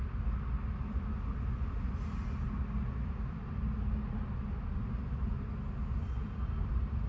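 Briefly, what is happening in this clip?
Freight train's autorack cars rolling steadily past, a continuous low rumble of steel wheels on rail, heard from inside a car.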